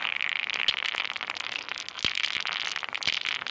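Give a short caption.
Smooth pebbles rubbed, rolled and knocked against granite rock: a dense, continuous gritty scraping and crackling, shot through with many sharp clicks of stone on stone.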